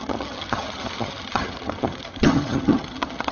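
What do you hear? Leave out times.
Aerial fireworks shells bursting.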